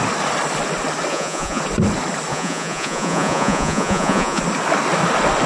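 Small waves lapping and washing against a rocky shore, steady throughout, with one sharp knock a little over one and a half seconds in.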